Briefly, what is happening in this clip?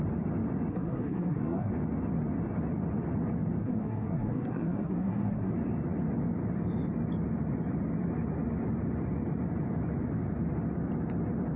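Jet airliner in cruise flight heard from inside the cabin: a steady, even, low rushing drone of engines and airflow.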